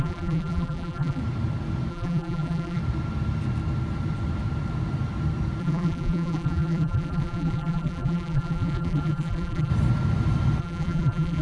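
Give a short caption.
Steady cabin noise inside a Boeing 777-300 descending to land: a low rumble of airflow and its Rolls-Royce Trent 892 engines, with a steady thin whine above it.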